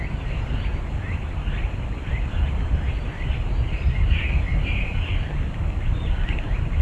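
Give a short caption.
A bird bathing in a shallow pool, splashing and fluttering its wings in the water in many small, irregular splashes, over a steady low rumble.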